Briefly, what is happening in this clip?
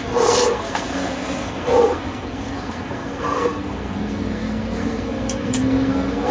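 A man grunting and breathing hard with effort during a near-maximal one-handed pinch-grip lift of a 51.7 kg load on a 40 mm block.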